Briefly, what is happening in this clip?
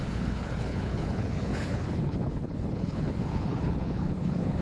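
Motor vehicles on the move: steady engine and road noise from riding along a busy street behind a small jeep, with a strong low rumble throughout.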